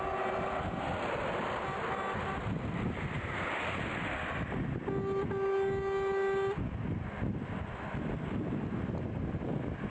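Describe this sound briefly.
Trucks driving past one after another and sounding their horns in repeated long blasts, some chords of several notes, over the rumble of engines and tyres.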